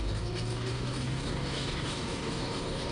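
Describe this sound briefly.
Tractor engine running under load, heard inside the cab, while pulling a vibrating-tine cultivator over frozen ploughed ground; the cab shakes and rattles.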